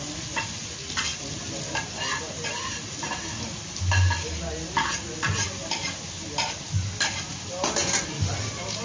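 Masala frying and sizzling in a metal pot while a metal spoon scrapes and clinks against the pot and a plate, in repeated sharp knocks, as green chillies and tomatoes are scraped in and stirred.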